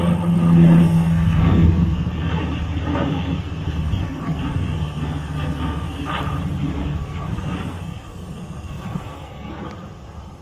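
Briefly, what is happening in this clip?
Canadair CL-415 water bomber's twin Pratt & Whitney PW123AF turboprops passing overhead.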